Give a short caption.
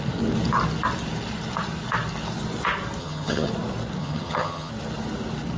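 Tomatoes and onions sizzling in a wok while a cooking spoon stirs them, knocking and scraping against the pan in irregular sharp taps, some leaving a brief ring from the wok. A steady low hum runs underneath.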